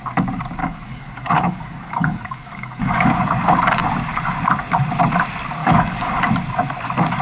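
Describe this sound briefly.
Water splashing and gurgling along an outrigger canoe's hull and outrigger float, with repeated splashes of paddle strokes.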